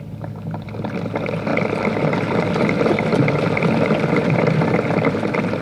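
Audience applause: many hands clapping, building up about a second in and holding steady, easing off near the end.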